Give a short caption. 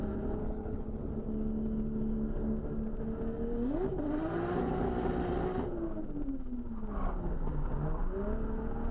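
Car engine heard from inside the cabin while the car is driven hard around a track during drift practice.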